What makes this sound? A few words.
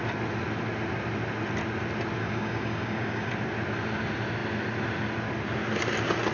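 hand tools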